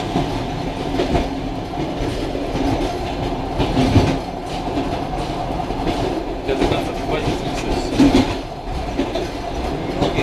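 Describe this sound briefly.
ER2 electric multiple unit heard from its driver's cab while running: a steady hum under a scatter of wheel knocks over rail joints and points.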